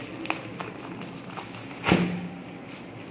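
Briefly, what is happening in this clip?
Plastic packaging and bubble wrap crinkling and crackling in irregular bursts as it is pulled open by hand, with a few dull thumps as the box and inserts are handled.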